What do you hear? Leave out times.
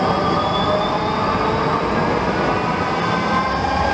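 Electric street trams running close by on street track: a steady rolling rumble of wheels on rail, with a whine in several tones that rises slowly in pitch as a tram gathers speed.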